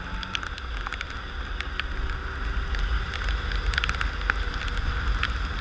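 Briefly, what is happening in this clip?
Riding a motorcycle in the rain: steady wind rumble on the microphone, many sharp ticks of raindrops striking close by, and the engine faint underneath, rising in pitch as it pulls away.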